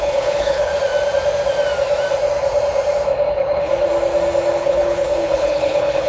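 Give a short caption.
Electric gear motors of a Huina 1593 RC excavator whining steadily as it digs into gravel and lifts its arm.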